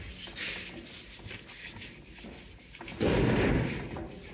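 A single heavy thump about two-thirds of the way in, dying away over about a second, over faint rubbing.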